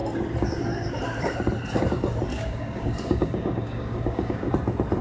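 JR Keiyo Line electric train running, heard from inside the carriage: a steady low rumble of wheels on rail with a dense patter of small clicks and rattles.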